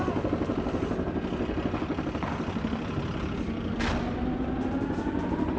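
Motorcycle engines running with a rapid, low pulsing, and one sharp click about four seconds in.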